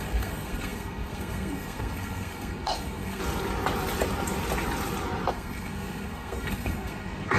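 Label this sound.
mixing bowl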